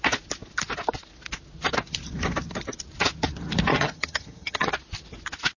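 Plastic ink pens being uncapped, capped and handled: a quick run of sharp clicks. In the middle a pen scratches across paper in short test strokes. The sound cuts off abruptly near the end.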